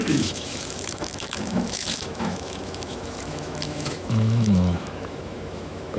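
Charred skin of a roasted sweet potato crackling and tearing as it is pulled apart by hand, a run of sharp crackles in the first couple of seconds. A person hums a short "mm" a little past the middle.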